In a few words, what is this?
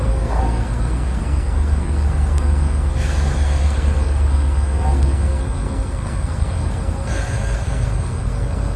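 breathing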